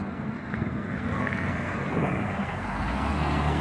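Steady outdoor background rumble, swelling slightly and deepening in the last second.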